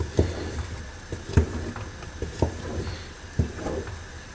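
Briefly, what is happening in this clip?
A wooden stick stirring and beating thick sesame-and-hazelnut paste in an aluminium pot.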